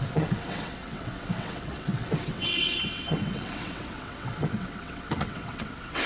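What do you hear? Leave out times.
Irregular clacking knocks from under a 2018 Toyota Fortuner VRZ while the brake pedal is pressed, heard loud inside the cabin; the cause is a broken alarm siren that has come loose from its bracket bolt.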